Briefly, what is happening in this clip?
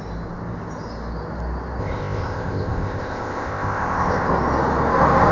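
A passing motor vehicle.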